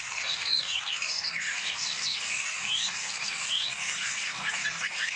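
Birds chirping and calling in short whistled glides over a steady hiss. Near the end, one bird gives a quick run of short, repeated chirps, several a second.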